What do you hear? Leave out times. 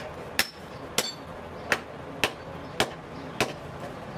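Hammer blows on a red-hot steel blade on an anvil: hand forging, a hand hammer and a striker's sledgehammer taking turns.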